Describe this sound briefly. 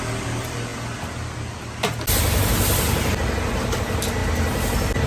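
Steady low rumble of gas stove burners, with a few light knocks of kitchen utensils against metal.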